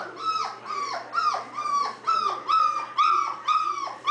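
A 27-day-old puppy crying: a run of about ten short, high whimpering cries, two to three a second, each holding its pitch and then dropping off at the end.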